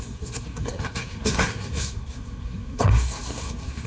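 Construction-paper cut-outs being handled on a craft tabletop, with a soft knock on the table about three seconds in and a lighter one about halfway through.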